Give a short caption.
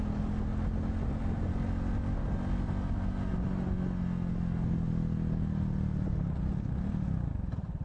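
Vitacci XMT 250 motorcycle engine as the bike slows to a stop.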